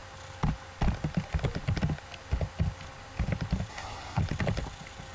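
Typing on a computer keyboard: irregular key clicks and taps in small clusters, the loudest about half a second in.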